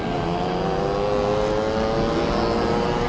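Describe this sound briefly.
Several 50cc motocross minibikes revving on a dirt track, their engine notes overlapping and rising and falling in pitch as the riders work the throttle.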